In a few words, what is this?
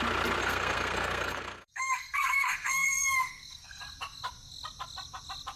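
rooster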